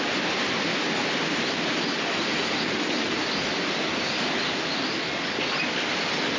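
Steady outdoor natural ambience: an even hiss, with faint short high ticks scattered through it and one sharp click about six and a half seconds in.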